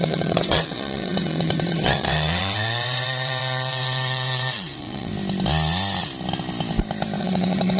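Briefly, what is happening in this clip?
Jonsered two-stroke chainsaw running at high revs as its chain saws into a standing tree trunk.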